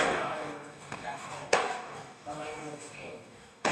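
Sharp smacks of a baseball during a fielding drill, three of them, near the start, about one and a half seconds in and just before the end, with voices in the background.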